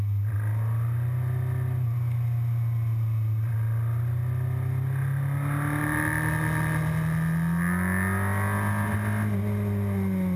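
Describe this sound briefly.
Sports motorcycle engine heard from on board at speed, its pitch rising and falling repeatedly as the rider opens the throttle and rolls off through bends, with wind rush on the microphone.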